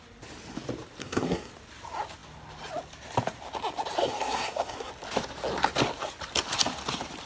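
Cardboard jigsaw puzzle boxes being handled and shuffled inside a cardboard carton: irregular sliding, scraping and light knocks of cardboard on cardboard. The handling gets busier about halfway through.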